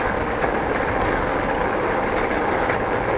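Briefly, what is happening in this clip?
Steady rolling rumble and hiss of a bicycle riding over brick paving, picked up by a handlebar-mounted action camera, with a few faint ticks.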